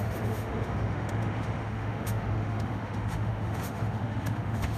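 Steady low background rumble, with a few faint clicks as a door knob is handled.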